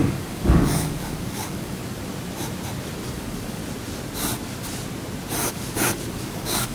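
Graphite pencil sketching on paper: short, separate scratchy strokes, coming closer together in the second half.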